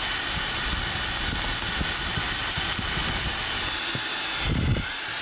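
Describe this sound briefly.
Dyson Supersonic hair dryer blowing cool air through its styling concentrator nozzle: a loud, steady rush of air with a high motor whine.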